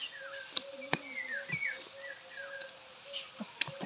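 Birds chirping with short falling calls over a low note that repeats evenly about twice a second, broken by a few sharp slaps, the loudest near the end, as two barefoot wrestlers grapple on dirt.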